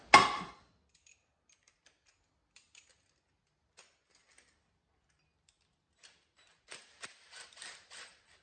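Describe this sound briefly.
Hand tools clicking and clattering on the starter motor's mounting bolts: a socket extension and ratchet being fitted and worked.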